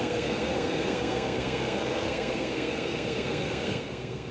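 Countertop blender running at speed, blending strawberries, water and peanut butter into a dog-treat popsicle mix. It runs steadily, then drops off about four seconds in as it is switched off.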